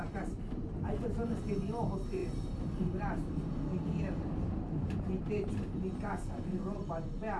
Santa Fe, Bogotá, Colombia - People on the bus
Práctica común sobre todo en las grandes ciudades de Colombia para conseguir dinero.(resistencia).
Vereda Dindal, Distrito Capital de Bogotá, Colombia, May 2013